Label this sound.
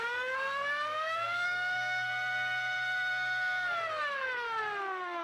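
siren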